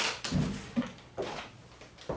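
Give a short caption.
Thin plastic packaging crinkling as a shredded-cheese packet is picked up and crumpled, in a few uneven bursts.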